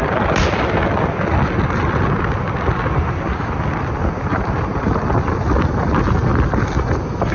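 An aerial firework shell bursts with one sharp bang about half a second in, followed by fainter scattered pops and crackles, over a steady low rumble of wind on the microphone.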